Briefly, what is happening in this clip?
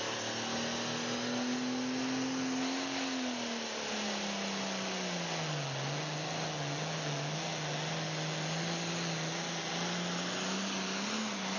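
International Harvester Super Pro Farm pulling tractor's turbocharged diesel engine running flat out under load as it drags the sled.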